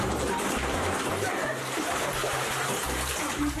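Water splashing and sloshing in a bathtub as a person's legs move through it.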